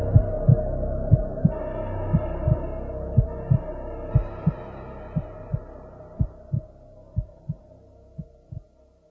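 Soundtrack heartbeat effect: paired low thumps, about one pair a second, over a sustained droning hum. The whole fades out slowly and stops just before the end.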